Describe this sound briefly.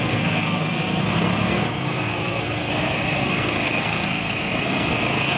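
A small engine running steadily, with a continuous hiss over it.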